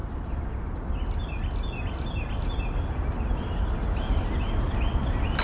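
Birds chirping over a low background rumble: short chirps repeated in quick runs. Near the end an alarm clock starts ringing with a shrill, steady tone, much louder than the birdsong.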